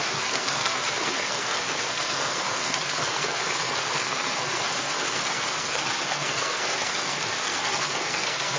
stream runs through a high cascade, / run off from lake Anza
California, United States of America, 26 March 2010, 16:00